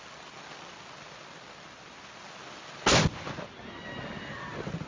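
Steady hiss of heavy rain, then about three seconds in a single deafening crack of thunder from a lightning strike very close by, lasting a fraction of a second, with the rain continuing after it.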